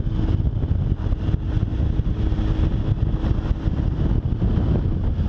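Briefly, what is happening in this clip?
Suzuki Bandit 600's inline-four engine running steadily while riding, under heavy wind rumble on the microphone.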